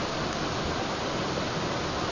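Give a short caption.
Steady rush of a river.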